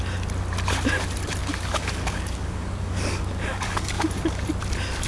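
Dog wading through shallow lake water, with small light splashes and lapping over a low steady hum. Three short faint squeaks come about four seconds in.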